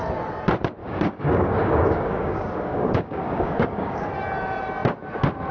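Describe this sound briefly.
Aerial fireworks shells bursting overhead.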